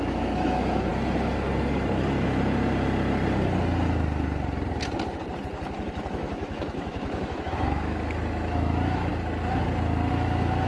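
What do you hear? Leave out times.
Honda Monkey 125's single-cylinder four-stroke engine running under way down a gravel road.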